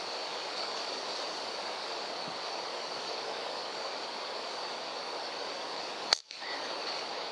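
Steady wind noise on the microphone, then about six and a half seconds in a single sharp crack of a .22 PCP air rifle (Umarex Gauntlet) firing. The sound cuts out for a moment right after the shot.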